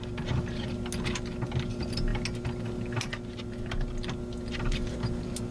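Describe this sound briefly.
Water sloshing and dripping as a marine air-conditioner sea strainer is opened and its fouled basket lifted out, with scattered clicks and knocks from handling the metal fittings. A steady electrical hum runs underneath and drops out for stretches.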